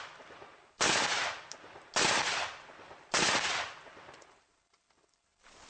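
AK-47 rifle firing single shots of 7.62×39 mm armour-piercing incendiary ammunition: three sharp shots about a second apart, each trailing off in a short echo. The echo of a shot fired just before fades out at the start.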